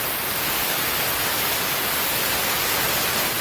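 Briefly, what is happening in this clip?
Steady hiss of compressed air from a drywall texture hopper gun.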